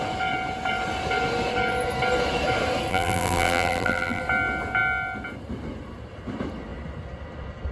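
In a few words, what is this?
level crossing bell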